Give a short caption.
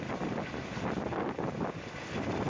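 Helicopter flying low overhead.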